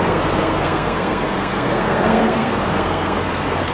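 Marker pen writing on a whiteboard, a quick run of short strokes scratching across the board surface.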